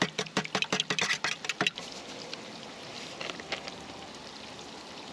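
Two raw eggs beaten with chopsticks in a stainless steel camping cup: a quick run of clinking strokes, about seven a second, for roughly two seconds. Then a steady sizzle of pork belly frying on a griddle.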